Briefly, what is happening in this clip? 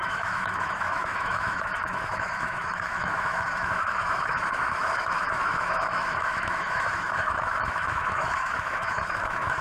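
Märklin H0 model train running along metal track: a steady rolling hum with frequent small clicks.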